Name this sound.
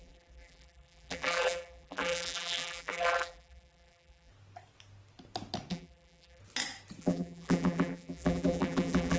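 spoon scraping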